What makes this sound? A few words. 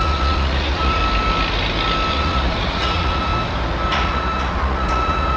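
backup alarm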